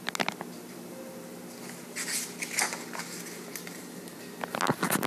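Pages of a picture book being handled and turned: a few sharp paper clicks and rustles at the start, soft rustling in the middle, and a louder cluster of crinkles near the end, over a steady low room hum.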